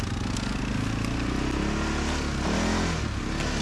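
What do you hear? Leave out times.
ATV (quad bike) engine running under way, its note stepping up and down with the throttle.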